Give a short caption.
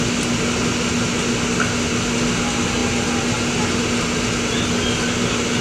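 Steady room noise: an even hiss with a constant low hum, like a fan or air-conditioning unit running, and no distinct events.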